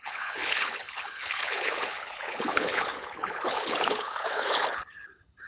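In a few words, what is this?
bird, water splashing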